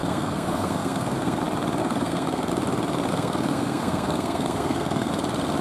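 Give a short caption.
Small engine of a wooden outrigger fishing boat running steadily, with the wash of surf around it.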